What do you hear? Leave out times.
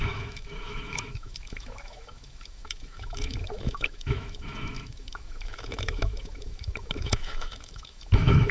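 Underwater sound through a submerged camera's housing: water moving and bubbling, with frequent sharp clicks and knocks throughout.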